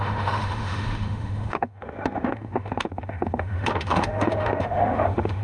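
Fishing boat on the water: a steady low hum under the splashing of a flounder being lifted in a landing net, then, after a cut about one and a half seconds in, a run of irregular sharp clicks and taps.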